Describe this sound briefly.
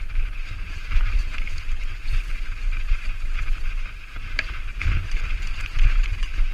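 Propain Tyee enduro mountain bike descending a rough dirt forest trail: tyres rolling over dirt and the bike rattling and knocking over roots and stones, with wind rumbling on the rider's camera microphone.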